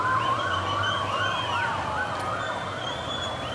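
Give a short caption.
Several emergency sirens sounding together.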